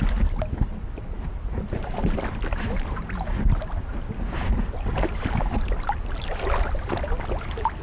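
English setter splashing and wading through a shallow creek, with irregular sloshing splashes around its legs, heard from a camera strapped to its back. The loudest splash is at the start.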